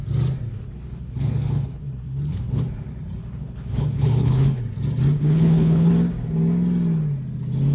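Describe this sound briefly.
Heavy off-road truck loaded with firewood grinding through soft mud, its engine revving up and down again and again under load.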